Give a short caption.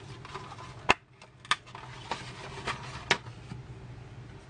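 Cardboard and plastic packaging handled by hand, rustling, with several sharp clicks and taps.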